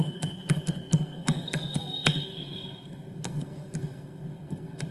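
Computer keyboard being typed on: quick, irregular keystroke clicks for about the first two seconds, then a few scattered keystrokes after a short pause.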